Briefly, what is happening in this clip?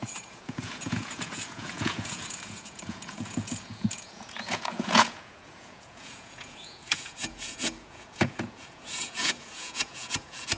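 Wet concrete mix being dumped from a plastic bucket into a post hole: scraping and sliding of the mix against the bucket, with knocks and thuds.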